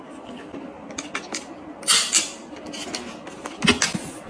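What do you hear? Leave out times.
Clicks and taps from a Fendi First clutch's gold metal frame and clasp as it is handled, opened and snapped shut.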